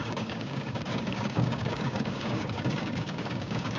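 Violent rainstorm: strong wind and driving rain in a dense, steady rush.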